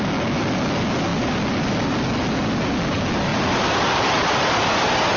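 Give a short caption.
Delta IV Heavy rocket's three first-stage engines firing through ignition and liftoff: a loud, continuous, dense rumbling rush.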